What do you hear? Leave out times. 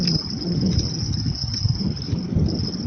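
Insects chirring in a steady, high-pitched drone, over a low rush of wind and small waves lapping at the shore, with a few faint clicks.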